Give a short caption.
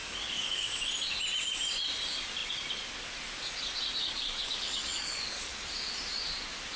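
A chorus of small songbirds chirping and trilling, many short high calls overlapping over a steady hiss, busiest in a few clusters.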